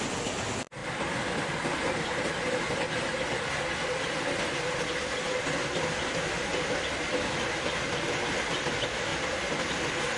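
Running flour-mill machinery makes a loud, steady din with a constant hum running through it. The sound cuts out for an instant about half a second in.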